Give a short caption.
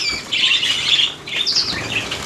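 Caged red mosaic canaries chirping and twittering continuously, with wings flapping as birds fly between perches.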